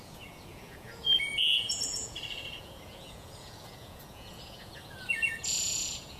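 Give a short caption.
Wild forest birds chirping and calling in short high notes.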